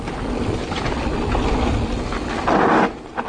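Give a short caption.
Mountain bike riding fast down a gravel trail: tyres rolling over loose gravel and the bike rattling, with wind on the camera microphone.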